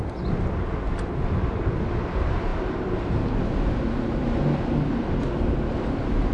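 Wind rushing and buffeting over the microphone, with road rumble, while riding a Varla Eagle One electric scooter at speed.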